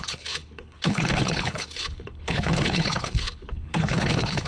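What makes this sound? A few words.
outboard pull starter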